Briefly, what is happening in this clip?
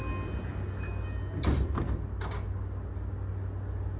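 Standing E235-series commuter train with its sliding doors closing.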